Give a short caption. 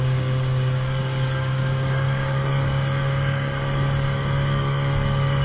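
Small speedboat's engine running steadily at speed.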